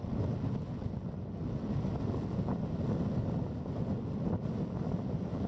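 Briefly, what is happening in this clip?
Wind buffeting the microphone.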